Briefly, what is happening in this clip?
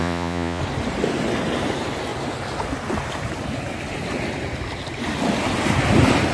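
Sea waves and wind.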